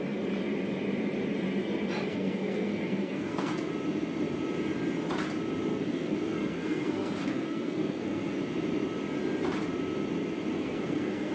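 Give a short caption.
A gas forge burner and a hydraulic forging press run together with a loud steady roar and hum.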